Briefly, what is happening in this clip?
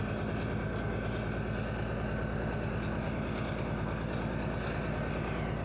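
Soviet-era D1 diesel multiple unit passing close by, its diesel engine running steadily with wheels rolling on the rails.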